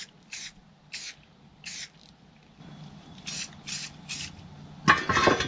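Aerosol can of Rust-Oleum semi-gloss protective enamel spray-painting small brake parts in short, quick bursts of hiss, about ten in all. A louder, longer burst comes about five seconds in.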